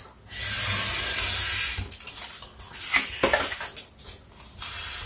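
Pen-style craft knife blade cutting through paper on a glass plate. One long cutting stroke starts about half a second in, followed by several shorter strokes.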